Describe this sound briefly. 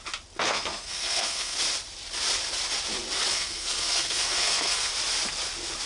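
Clear plastic wrapping and cardboard packaging crinkling and rustling as a book is unwrapped from a mailed parcel.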